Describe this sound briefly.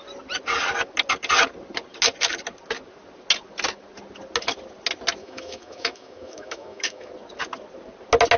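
Hand tools working a plywood door panel.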